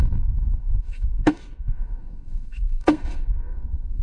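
Two heavy sledgehammer blows on an ash log, about a second and a half apart, with a sharp crack on each strike. This is how ash is pounded to loosen its growth rings into splints for basketmaking.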